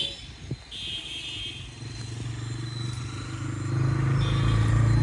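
A motor engine running with a low steady hum, growing louder over the last few seconds.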